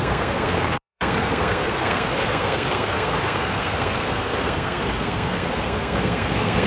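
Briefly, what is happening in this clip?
Ocean waves surging and breaking over black volcanic rocks at the shoreline.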